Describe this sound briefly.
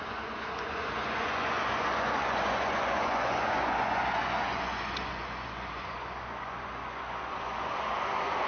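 Highway traffic with heavy trucks passing: a steady tyre-and-engine roar that swells and fades as each vehicle goes by.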